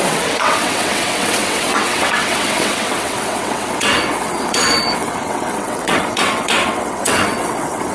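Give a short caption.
A gas torch flame hissing as it heats a small steel piece.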